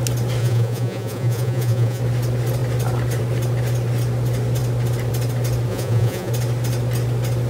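A steady low hum with a fast, uneven run of faint ticks over it, several a second.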